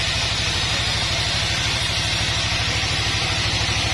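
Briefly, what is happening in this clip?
Band sawmill running steadily, its blade ripping lengthwise through a long mahogany log: a low, rapidly pulsing drone under a steady hiss of cutting.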